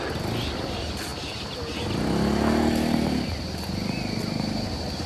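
Outdoor evening ambience: wind rumbling on the microphone under a steady high-pitched insect drone, with a faint low hum swelling about two seconds in.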